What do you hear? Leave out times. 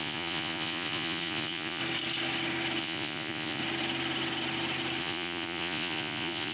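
John Deere 1025R compact tractor's three-cylinder diesel engine running steadily, driving a Nova offset flail mower through blackberry vines and brush. It is an even hum that holds the same pitch and level throughout.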